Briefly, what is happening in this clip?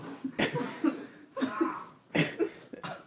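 Several young men laughing hard, in breathless, coughing bursts of laughter, with a few sharp hits cutting through.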